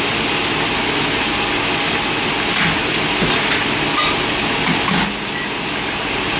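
Kitchen clatter: about five sharp clicks and knocks over a steady room hum, the loudest a little past four and a half seconds in.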